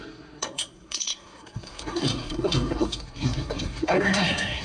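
Hand ratchet clicking in irregular strokes as it backs out the lower mounting bolt of a motorhome's rear air bag. A few separate clicks come first, then denser clicking with metal rattles from about two seconds in.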